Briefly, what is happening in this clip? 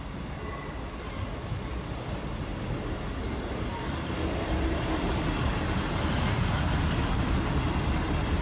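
East Midlands Trains Class 158 diesel multiple unit running over the level crossing.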